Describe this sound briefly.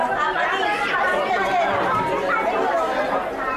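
Many people talking at once in a large meeting room: steady crowd chatter with no single voice standing out.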